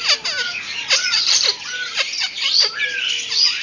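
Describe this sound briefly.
Many caged songbirds chirping and whistling at once: a dense, unbroken high chatter with many short falling whistles.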